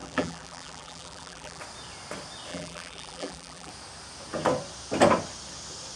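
Scattered knocks and clicks of hand work among parts in a pickup's engine bay, a few light ones and then two louder knocks near the end, over a steady faint high hiss.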